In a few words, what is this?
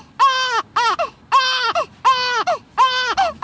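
baby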